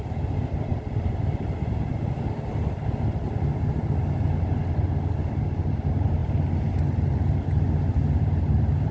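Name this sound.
boat engine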